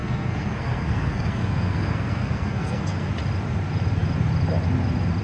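Insects chirping in a steady, regular pulse of short high chirps, about two a second, over a low steady outdoor rumble. A single short higher note sounds near the end.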